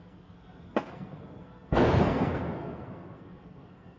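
Two firecracker bangs: a sharp crack about a second in, then a much louder bang just before two seconds that trails off in a long fading rumble.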